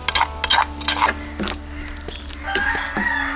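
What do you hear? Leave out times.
A spatula knocking and scraping against a clay bowl and a wok in quick, sharp strokes as coconut paste is tipped in and stirred.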